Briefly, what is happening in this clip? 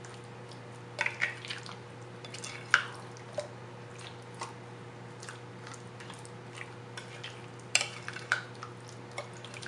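Metal spoon stirring chicken pieces through a thick yogurt-and-spice marinade in a glass bowl: irregular wet squelches and short clicks of the spoon against the glass, over a faint steady hum.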